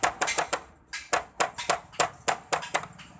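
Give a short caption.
Plastic tail cowl of a Hero Splendor motorcycle knocked and shaken by hand, rattling with a quick, irregular series of sharp clattering knocks in bunches.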